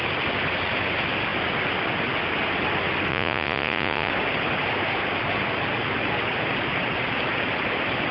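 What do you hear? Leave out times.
Heavy rain pouring down in a storm: a steady, even hiss.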